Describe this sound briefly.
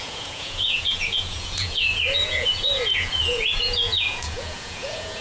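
Wild birds singing, with many high chirps and trills from several birds.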